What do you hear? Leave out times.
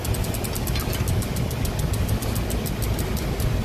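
A steady low mechanical hum with a fast, even ticking over it, like a small machine running.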